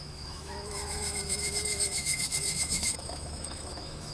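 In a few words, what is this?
wire brush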